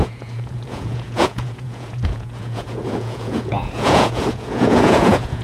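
Rustling, scraping and knocks from a phone being handled and moved about, loudest in the first half-second, with two more bursts of rustling about three and a half and four and a half seconds in. A faint steady low hum runs underneath.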